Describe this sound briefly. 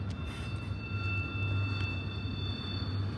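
Double-stack intermodal freight train's well cars rolling past: a steady, loud rumble of steel wheels on rail.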